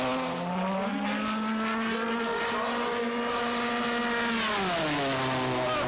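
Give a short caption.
Radio-controlled model turbine jet flying past, loud.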